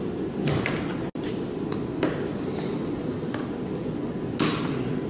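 A few short, sharp clicks and snaps as a utility knife cuts into a hard plastic doll part, the loudest about four and a half seconds in, over steady low background noise.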